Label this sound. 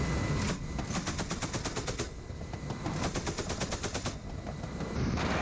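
helicopter gun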